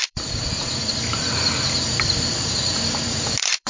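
Steady high insect trill, with a low background rumble, cut by two brief dropouts to silence near the start and near the end.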